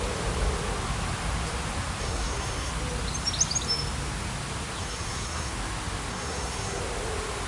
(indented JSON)
{
  "title": "Memorial Garden, St Leonard's Church, Woodcote, Oxon - St Leonard's Memorial Garden",
  "date": "2017-07-31 12:25:00",
  "description": "A twenty minute meditation sitting beside the memorial garden at St Leonard's Church in Woodcote. Recorded using the built-in microphones of a Tascam DR-40 as a coincident pair.",
  "latitude": "51.53",
  "longitude": "-1.07",
  "altitude": "162",
  "timezone": "Europe/London"
}